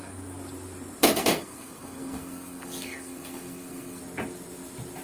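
A metal ladle clatters once, briefly, as it is set down beside a wok of simmering chicken soup, over a faint steady hum.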